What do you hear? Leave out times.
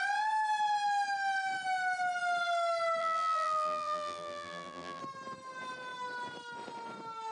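Fire truck siren winding up quickly to a high wail, holding.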